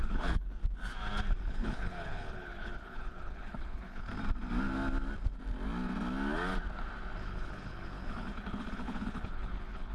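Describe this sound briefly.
Off-road motorcycle engine heard from the rider's helmet, revving up and down as the bike rides over rough dirt trail. Wind buffets the microphone.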